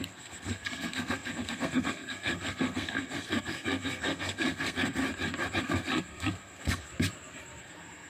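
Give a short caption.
Pencil scratching and rubbing on paper clipped to a hard board.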